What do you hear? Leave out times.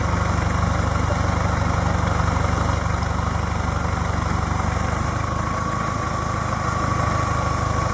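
A Toyota Land Cruiser BJ60's four-cylinder diesel engine idling steadily.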